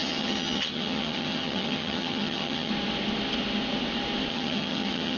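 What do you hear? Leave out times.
TIG welding arc burning steadily on thin-walled steel tube: an even buzzing hiss with a faint steady hum, broken only by a few small clicks.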